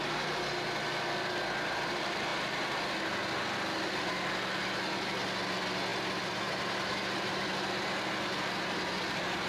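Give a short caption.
Homemade all-terrain vehicle's engine running steadily while driving over snow.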